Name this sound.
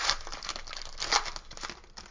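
card pack wrapper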